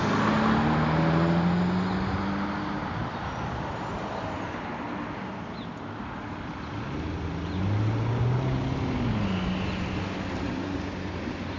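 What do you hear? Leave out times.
Several sports cars accelerating away one after another, starting with a Honda Civic Type R.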